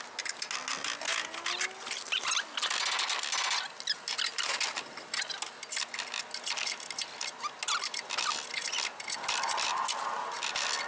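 Steel scissor jack being cranked with its bent-rod handle: a rapid, irregular run of metallic clicking and rattling, with a faint rising squeak about half a second in.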